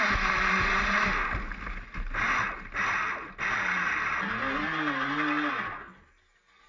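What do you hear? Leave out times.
Battery-electric WLtoys WL912 RC speedboat heard from its onboard camera while running across open water: a loud rush of water and motor, with a pitch that rises and falls as the throttle changes.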